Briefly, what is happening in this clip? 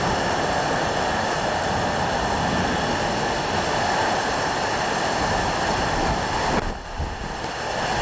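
Microburst winds and torrential rain: a loud, steady roar of wind and downpour that eases for a moment a few times.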